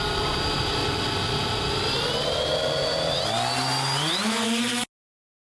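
Quadcopter drone's electric motors and propellers whining steadily. About three seconds in, the pitch rises in steps as the motors rev up. The sound cuts off suddenly about five seconds in.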